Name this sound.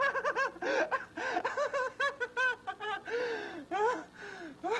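laughter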